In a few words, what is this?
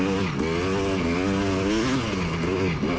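dirt bike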